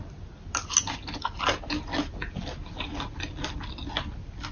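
Close-up chewing of a mouthful of salmon arugula salad: faint, irregular small crunches and mouth sounds.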